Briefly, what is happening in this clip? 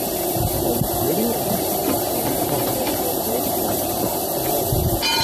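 Ravenglass & Eskdale Railway's 15-inch-gauge 2-8-2 steam locomotive River Esk standing in steam with a steady hiss while it is turned on a turntable.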